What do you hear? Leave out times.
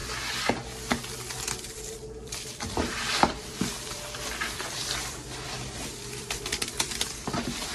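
Hands squeezing and kneading a thick, fluffy Gain and Dawn dish soap paste: wet squishing with many irregular small crackles and pops as the foamy paste is pressed and torn.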